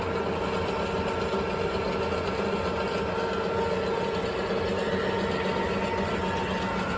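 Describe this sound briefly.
Victor 618EM toolroom lathe running.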